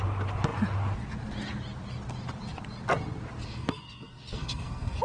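Basketball bouncing on a hard court: several sharp separate thuds, the loudest a little past three and a half seconds in. A brief high squeak comes near the end.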